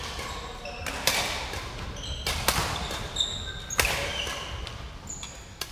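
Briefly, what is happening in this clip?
Badminton rally.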